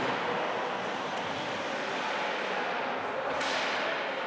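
Echoing noise of a youth game in a large indoor hall or rink, with a sharp crack about three and a half seconds in and another near the end.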